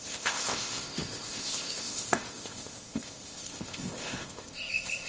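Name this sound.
straw rustling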